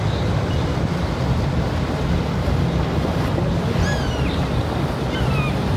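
Outboard-powered center-console boat running past at cruising speed: a steady low engine rumble mixed with wash and wind. Three short falling whistled calls sound about halfway through and near the end.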